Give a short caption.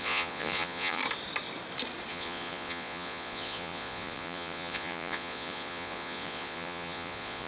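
Plastic clicks and knocks of a VW Sharan's power steering fluid reservoir cap being unscrewed and its dipstick drawn out.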